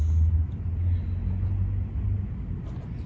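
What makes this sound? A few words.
rumble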